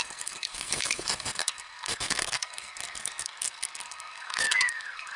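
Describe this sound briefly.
Irregular small clicks and ticks of cables being wired into a power distribution panel: crimped ring terminals and wire ends handled, and plastic lever connectors opened and snapped shut.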